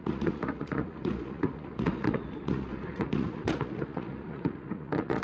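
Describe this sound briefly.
New Year fireworks and firecrackers going off all across a city.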